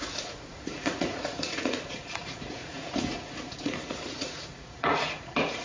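Wooden spoon stirring a wet batter in a plastic mixing bowl: soft scraping and light clicks of the spoon against the bowl, with two louder knocks about four and a half seconds in.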